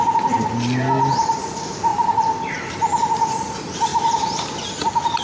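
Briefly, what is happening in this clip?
Birds calling.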